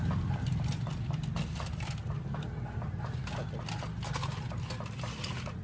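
A steady low engine-like hum with many irregular sharp clicks and rattles of hard objects being handled and shifted.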